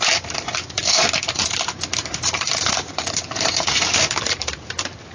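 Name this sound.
card pack wrapper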